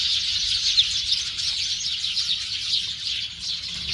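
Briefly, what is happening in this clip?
Birds chirping in the trees: a dense, continuous high chorus.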